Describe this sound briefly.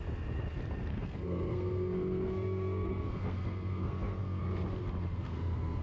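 15 hp outboard motor running flat out, pushing a small hard-bottom inflatable dinghy at about 26 mph, with wind buffeting the microphone.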